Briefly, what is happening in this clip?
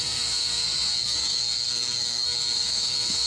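Steady electrical hum and high buzz that does not change throughout, with no distinct hoofbeats standing out.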